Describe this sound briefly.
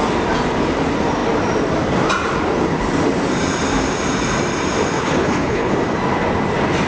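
Subway train of R32 cars running through an underground station: a steady rumble and rattle of steel wheels on the rails.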